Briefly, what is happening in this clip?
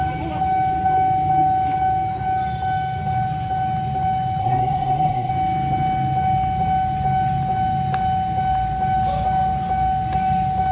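Railway level-crossing warning alarm sounding one unbroken high tone, over a constant low rumble.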